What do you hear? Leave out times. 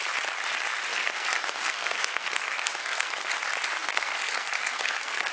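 Theatre audience applauding, dense and steady without a break.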